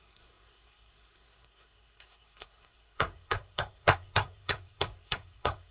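A quick, even run of about ten sharp knocks, about three a second, beginning past the middle after two lighter taps.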